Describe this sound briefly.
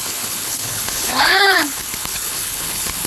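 Pressure-washer jet hissing steadily as it blasts algae off wet concrete.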